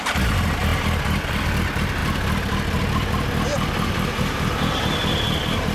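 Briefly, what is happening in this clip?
Suzuki GSX1300R Hayabusa's inline-four engine through a WR'S titanium slip-on muffler.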